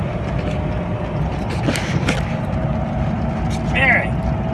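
A golf cart drives along a road: a steady low rumble with a thin steady hum over it.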